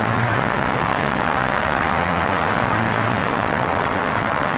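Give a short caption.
Steady, loud rushing noise with no rhythm or distinct events, even throughout.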